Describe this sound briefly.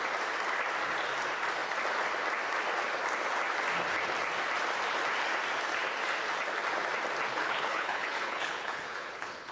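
Concert-hall audience applauding.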